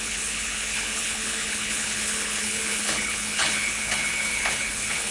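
Kobelco long-boom excavator's diesel engine running with a steady hum. From about halfway through come a few sharp clicks, about half a second apart.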